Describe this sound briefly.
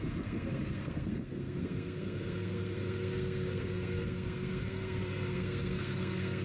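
John Deere 7280R tractor engine running steadily under load as it drags a laser-controlled levelling blade through loose soil, its pitch rising and falling a little.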